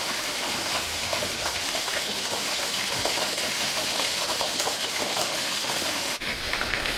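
Besan-battered keema tikkis deep-frying in hot oil on medium heat: steady sizzling with fine crackles, dipping briefly about six seconds in.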